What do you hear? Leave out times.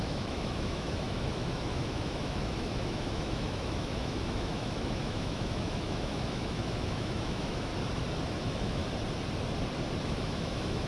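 Steady, even rushing noise of falling water.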